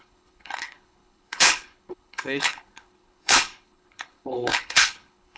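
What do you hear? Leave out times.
Spring-powered M945 airsoft pistol cycled by hand with the trigger held in: each time the slide is pulled back and let go, the spring piston releases with a sharp bang.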